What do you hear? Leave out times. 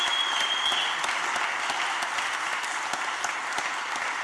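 Congregation applauding, the clapping slowly dying down.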